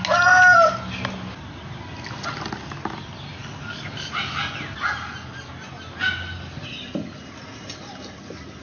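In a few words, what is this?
rooster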